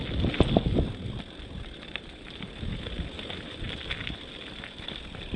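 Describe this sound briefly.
Bicycle rolling fast over a rough, leaf-covered dirt trail: tyres crunching on grit and the bike rattling.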